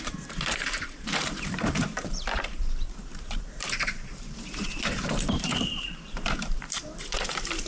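Dry firewood branches knocking and clattering together as sticks are picked from a woodpile and gathered into an armful: a run of irregular sharp clicks and knocks.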